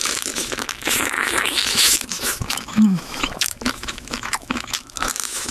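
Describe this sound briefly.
The shell of a steamed crab cracking and crunching as it is broken apart and eaten close to the microphone, a dense run of crisp clicks and crackles, with chewing.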